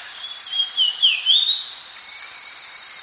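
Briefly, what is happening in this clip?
Birds chirping outdoors over a steady, thin, high-pitched tone.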